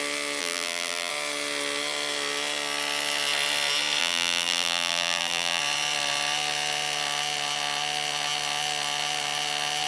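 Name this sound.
model aircraft engine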